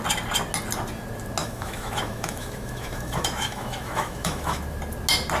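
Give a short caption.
Metal spoon stirring and scraping a thick spice paste in a ceramic bowl, with irregular clinks of the spoon against the bowl.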